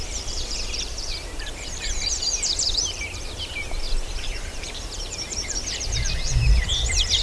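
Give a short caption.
Several songbirds singing at once, with overlapping high trills and chirps.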